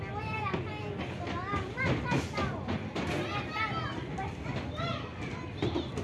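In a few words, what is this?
children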